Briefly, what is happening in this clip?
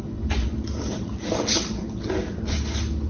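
Boiled crawfish being peeled by hand and eaten: faint cracking of shells and wet squishing and sucking.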